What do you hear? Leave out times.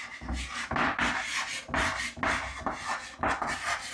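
Someone writing by hand.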